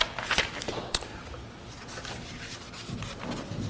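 Sheets of paper rustling as they are handled: a cluster of short rustles in the first second or so, then fainter ones.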